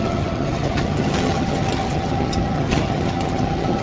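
Inside a tour coach driving on a country road: a steady low rumble of engine and tyres, with a constant mid-pitched whine and a few light clicks and rattles.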